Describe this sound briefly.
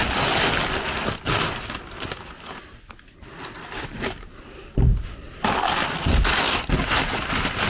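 Tissue paper rustling and crinkling as it is pushed and pulled about inside a cardboard shoe box.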